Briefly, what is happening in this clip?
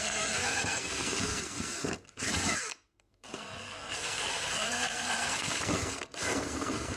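An automatic centre punch snapping against aluminium sheet: a string of sharp single clicks as hole positions are marked.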